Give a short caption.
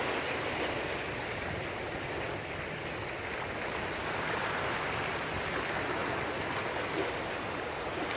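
Small sea waves washing over a rocky shore, a steady rushing wash that swells and eases in slow surges.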